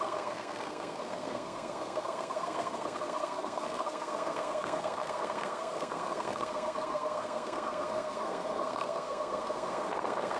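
Air rushing over a two-seat glider's canopy and airframe, heard inside the cockpit, with a steady hum in two pitches as the glider flies its final approach to land.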